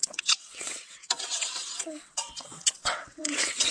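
Eating sounds of instant noodles: a spoon clicking and scraping against a steel bowl, with chewing, and a couple of brief voice sounds in between.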